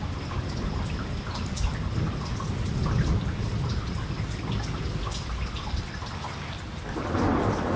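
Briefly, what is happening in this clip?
Steady rain falling, with many small drips and spatters.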